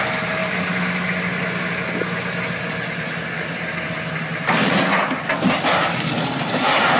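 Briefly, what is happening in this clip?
Pickup truck engine running steadily.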